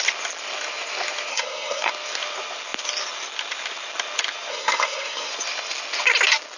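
A few separate light metallic taps and clicks as pliers work the wrist pin out of a two-stroke motorcycle piston, then a short metallic rattle about five and a half seconds in.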